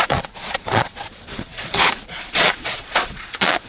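Wide filling knife spreading Easy Fill filler over a plaster wall: faint, short scraping strokes at an irregular pace, some in quick succession.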